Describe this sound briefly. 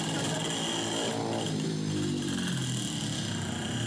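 A motorcycle passing on the street.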